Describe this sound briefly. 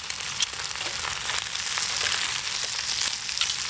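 Thick-cut bacon and sausages frying in a steel pan on a gas-canister camp stove: a steady sizzle with frequent small crackles of spitting fat.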